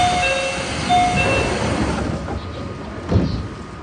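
JR Central 311 series train's doors closing: a sudden burst of air hiss from the door engines lasting about two seconds, with a two-note chime that sounds twice in the first second and a half.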